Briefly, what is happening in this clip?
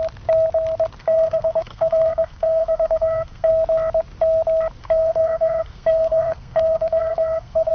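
Morse code (CW) received on 40 m and played through the (tr)uSDX QRP transceiver's speaker as one steady beep pitch keyed on and off.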